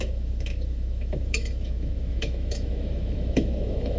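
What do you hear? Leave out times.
Scattered sharp clicks and knocks as a man climbs a metal ladder on the back of a motorhome and handles a tow light bar against it.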